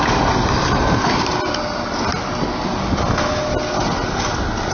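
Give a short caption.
A CNG-powered Autocar ACX garbage truck with a Bridgeport Ranger automated side-loader body, its engine running and hydraulics working steadily as it collects carts, with several sharp metallic knocks and clanks from the arm and carts.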